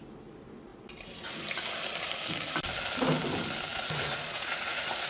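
Yellow kroeung paste of lemongrass, galangal, turmeric and garlic sizzling as it fries in hot oil, starting about a second in after a quieter start. A dull knock comes about two and a half seconds in.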